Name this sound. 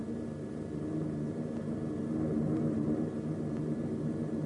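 aircraft engine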